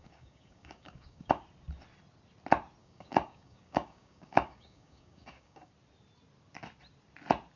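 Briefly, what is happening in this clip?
Knife slicing a green bell pepper into strips on a wooden cutting board.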